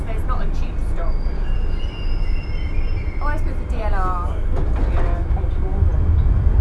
Ride the London Tube from Bethnal Green to Paddington. - London, UK
A real-time journey on the London Underground from the East End at Bethnal Green to the main line Terminus at Paddington. Recorded with a Sound Devices Mix Pre 3 and 2 Beyer lavaliers.